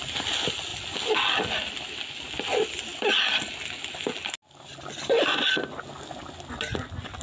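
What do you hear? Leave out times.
Metal spoon stirring and scraping rice grains around a steel pot.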